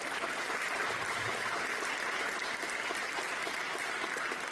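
Audience applauding: steady clapping from many hands.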